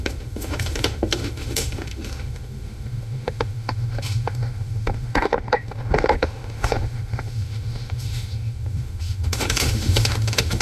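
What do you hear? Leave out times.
Scattered knocks and clicks of handling.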